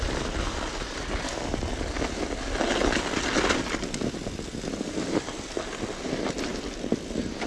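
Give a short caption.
Steady rushing noise of a mountain bike riding down a snow-covered road: tyres rolling over snow with wind buffeting the chest-mounted camera's microphone, swelling at times.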